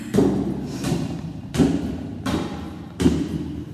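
Footsteps climbing a flight of stairs: about five thuds, roughly one every three-quarters of a second.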